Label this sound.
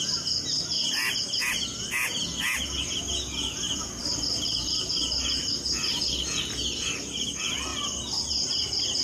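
insects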